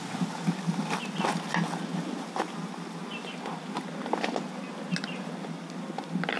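Scattered light knocks and clicks of bamboo pieces being handled and set down on a bamboo table, with one sharper knock about one and a half seconds in.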